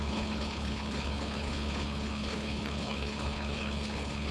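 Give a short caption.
Husqvarna 353 two-stroke chainsaw starting in the cold and running steadily, with its carburettor's low and high mixture screws opened up past the limiter stops to richen it for freezing weather.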